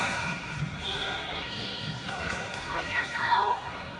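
A basketball bouncing on a hardwood gym floor, with people's voices calling out over it in a large hall.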